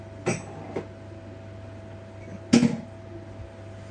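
A few knocks and bumps of things being handled: two light ones early and a louder, longer bang about three seconds in, over a steady low electrical hum.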